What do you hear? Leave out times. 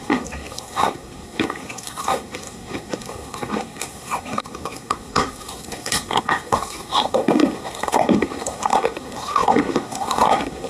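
A person chewing a mouthful of white clay close to the microphone.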